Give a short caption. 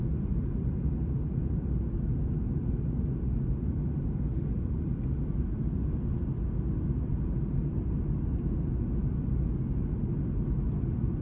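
Boeing 737 MAX 9 in flight: a steady, unbroken low rumble of engines and rushing air.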